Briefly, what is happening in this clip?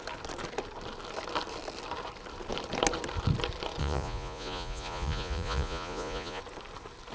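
Bicycle tyres rolling over a gravel track: a continuous crackle of small stones and clicks, with low rumbles every so often.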